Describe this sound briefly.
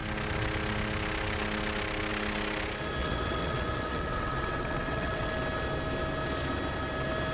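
Helicopter turbine and rotors running steadily: a high whine over dense rotor noise, with a low pulsing in the first stretch.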